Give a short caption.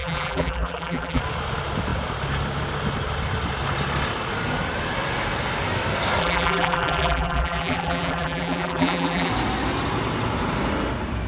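Kenworth T880 tow truck's diesel engine running as the truck pulls away, growing gradually louder.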